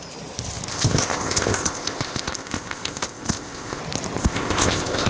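Handling noise from a phone being held with a finger over the lens and microphone: irregular sharp clicks and crackles of skin and fingers shifting against the phone, a few coming in quick clusters.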